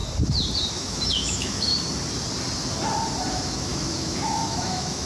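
Small birds chirping: a few quick, falling calls in the first two seconds, over a faint steady outdoor hiss. A low thump comes about half a second in.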